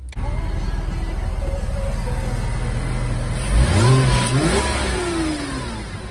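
Porsche 986 Boxster's flat-six engine running, blipped once about four seconds in: the pitch rises, then falls away as the revs drop back.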